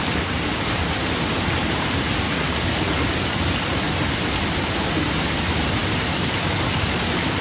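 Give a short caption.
Shallow rocky forest stream running over stones, a steady wash of water noise.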